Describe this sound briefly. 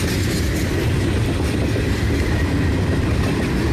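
Freight cars of a long mixed freight train (gondolas, boxcars and tank cars) rolling past close by: a steady loud rumble with the clickety-clack of steel wheels on the rails.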